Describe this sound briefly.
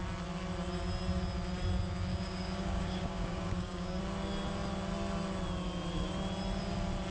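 DJI Phantom quadcopter's motors and propellers buzzing in flight, heard from on board the drone, the pitch wavering up and down as the motors change speed. Wind rumbles on the microphone underneath.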